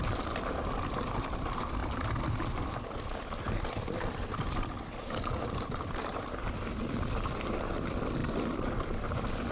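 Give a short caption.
Mountain bike riding fast down a rough dirt and gravel trail: continuous tyre and rattling noise, with frequent knocks as the bike goes over stones.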